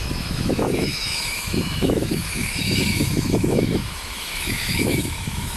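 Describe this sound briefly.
Electric shearing handpiece running steadily as it clips through an alpaca's fleece, with irregular gusts of low rumbling from wind on the microphone.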